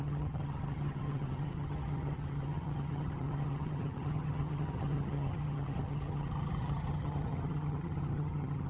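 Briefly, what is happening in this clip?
1951 Vincent Rapide's 998 cc V-twin running at road speed, heard from the bike itself.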